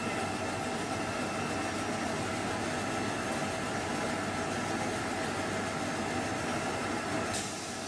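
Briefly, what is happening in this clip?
Automatic toilet-paper roll cutting machine running steadily, a loud machine noise with a constant whine made of several steady tones.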